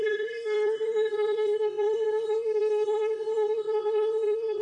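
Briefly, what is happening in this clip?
ASC Tempest T-135 rotating electromechanical outdoor warning siren sounding a steady single-tone alert. The pitch holds level while the volume swells and fades slowly as the horn rotates toward and away from the listener.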